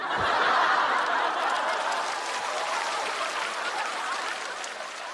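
Studio audience applauding and laughing in response to a comedian's punchline; the applause swells right away, is loudest about a second in, then slowly dies down.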